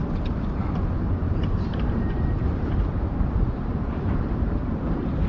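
Steady low rumble and hiss of wind on an open boat, with a few faint clicks.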